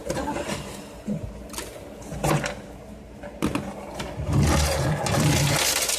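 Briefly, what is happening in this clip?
Wooden drawer being searched by hand: scattered knocks and clatters of items moved about inside it.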